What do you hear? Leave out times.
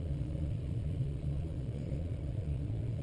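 Turbocharged 2007 Mustang V6 idling steadily with other cars driving slowly past.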